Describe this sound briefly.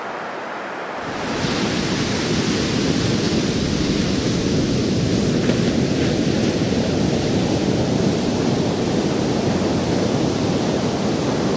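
Ocean surf, a steady rush that swells and eases.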